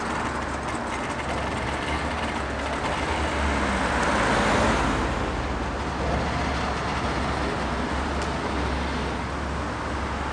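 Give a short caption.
Classic Auto Union 1000 saloon driving past with its three-cylinder two-stroke engine running.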